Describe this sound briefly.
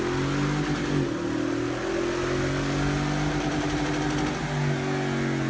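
Toyota Tundra pickup's V8 engine revving under load on a chassis dyno.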